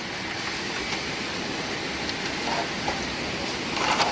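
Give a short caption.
Steady rush of cabin ventilation air in a Boeing 747-8 economy cabin during boarding, with a faint steady whine in it. Scattered close clicks, knocks and rustles of handling run through it.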